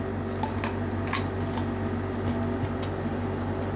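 Eating sounds: quiet chewing with a few faint, short crisp clicks, over a steady low hum.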